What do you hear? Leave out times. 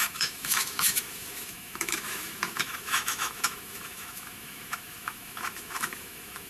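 Thin wooden strips and small wooden blocks being handled and set down on a plastic cutting mat.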